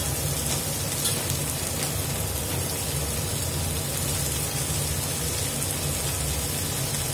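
Sliced cabbage and onion frying in oil in a stainless steel kadai: a steady sizzle, with one brief knock right at the start.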